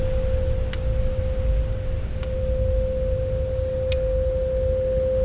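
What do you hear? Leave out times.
A steady pure tone held at one pitch, with a low rumble beneath it and a few faint clicks scattered at irregular moments.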